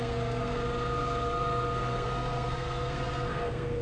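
Suzuki Swift 1.3 GTi 4x4's four-cylinder engine running at a steady speed, heard from inside the cabin over road noise; the engine note eases off near the end.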